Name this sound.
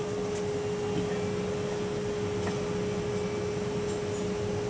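mallet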